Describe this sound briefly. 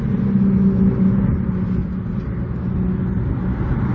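A large engine runs with a steady hum and wind buffets the microphone.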